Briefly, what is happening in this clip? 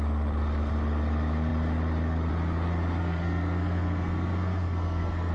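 Military amphibious assault vehicle's diesel engine running with a steady low drone.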